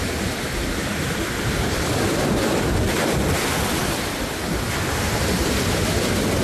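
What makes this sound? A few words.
ocean waves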